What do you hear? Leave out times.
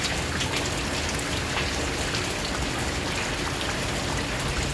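Steady rain falling, a continuous hiss of rain with the patter of many small drops ticking on surfaces close by.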